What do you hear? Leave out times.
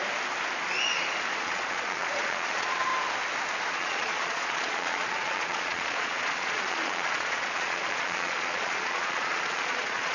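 A large concert-hall audience applauding steadily after an orchestral performance, with a few faint calls over the clapping.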